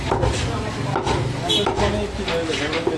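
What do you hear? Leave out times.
Large butcher's knife chopping goat meat on a round wooden chopping block: five sharp, irregularly spaced chops.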